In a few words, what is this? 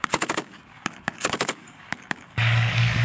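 gunfire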